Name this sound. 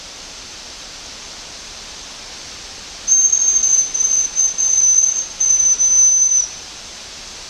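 bird call whistle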